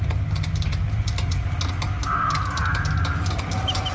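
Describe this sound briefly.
Caged quail and young chicks giving a few short, soft clucking calls over a steady low hum, with scattered light clicks and one sharp click late on.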